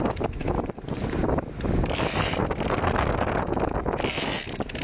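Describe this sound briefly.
A small boat's motor running steadily while under way, with water rushing along the hull and wind buffeting the microphone in three hissy gusts.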